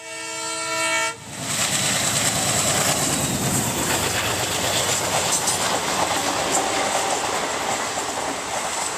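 A train locomotive's horn sounds one steady blast for just over a second and cuts off sharply. Then a passenger train passes close by at speed: a loud, steady rush and rumble of the coaches going by, with the clicking of wheels over the rails.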